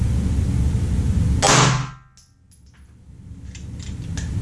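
A single 9mm pistol shot from a Glock 23 with a 9mm conversion barrel, firing a 115 grain jacketed hollow point, about two seconds in, over a steady low rumble. A few faint clicks follow near the end.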